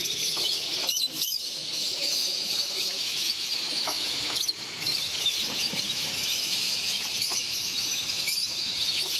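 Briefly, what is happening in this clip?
Many caged lovebirds, mostly Fischer's lovebirds, chattering and squeaking together in a dense, high-pitched din with scattered clicks.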